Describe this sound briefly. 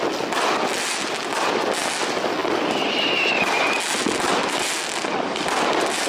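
Fireworks going off without a break: a dense crackle of many bangs and firecracker reports.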